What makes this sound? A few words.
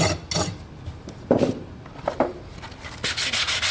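hoof rasp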